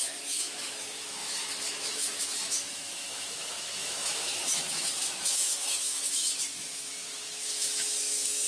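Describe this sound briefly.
Pressure washer jet spraying water onto a car's wheel, wheel arch and underbody to blast off caked dirt: a loud, steady hiss that swells and dips as the jet moves, over the constant hum of the washer's pump motor.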